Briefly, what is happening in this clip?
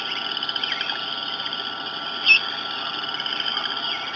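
Outdoor ambience: a steady high-pitched background chorus with short bird chirps scattered over it, a few of them louder.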